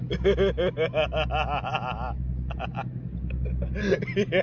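A man laughing hard in fast, repeated bursts for about two seconds, then again in shorter bursts near the end.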